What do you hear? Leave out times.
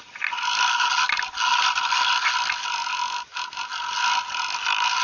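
Scraping, rattling and sharp knocks heard through an underwater fishing camera's housing as the camera is jostled and dragged about on the bottom.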